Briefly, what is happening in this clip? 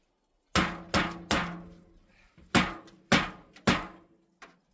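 Hammer blows on a metal chimney pipe section that is stuck fast, the pipe ringing after each strike. About nine hard hits come in uneven groups.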